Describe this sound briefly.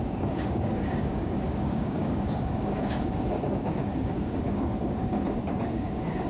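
Train car running along the rails, heard from inside: a steady rumble with a faint steady whine and scattered clicks from the track.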